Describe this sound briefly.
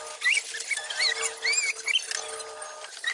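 Light clicks and knocks of aluminum window-frame sections and a glass pane being handled and pressed into place, with many short high squeaks throughout.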